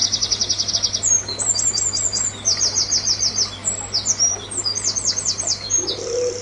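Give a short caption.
Birds singing.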